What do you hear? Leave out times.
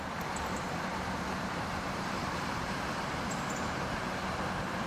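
Inland motor tanker's diesel engine running steadily as the vessel passes, a low, even drone with a constant hum.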